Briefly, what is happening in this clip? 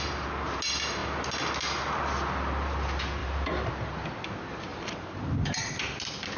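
Socket ratchet clicking in short runs as the 14 mm bolt holding the drive-belt tensioner is undone.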